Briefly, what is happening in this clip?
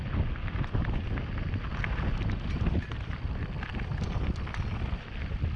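Mountain bike rolling down loose, rocky singletrack: tyres crunch over gravel and the bike rattles, with frequent sharp clicks and knocks. Heavy wind buffets the action camera's microphone throughout.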